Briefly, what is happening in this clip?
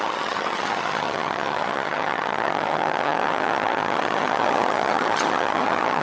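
Trams and road traffic passing on city streets.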